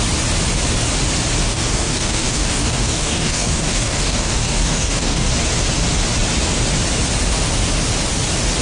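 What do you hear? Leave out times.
Steady, loud rush of a waterfall heard from a cave right behind the falling water, with spray close to the microphone.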